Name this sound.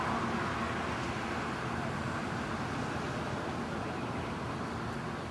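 traffic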